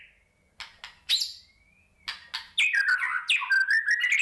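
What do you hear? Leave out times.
White-rumped shama singing in loud bursts of varied, fast whistled phrases separated by short pauses.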